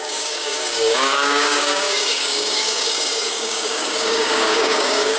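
Flexible-shaft rotary grinder with a burr porting the intake and exhaust ports of a Yamaha NMAX 155 aluminium cylinder head. It gives a steady whine with scraping, and its pitch dips about half a second in. The ports are being enlarged to suit the 63 mm bore-up.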